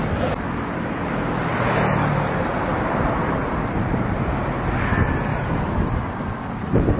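Road traffic passing: cars, motorcycles and a truck driving by. Wind buffets the microphone near the end.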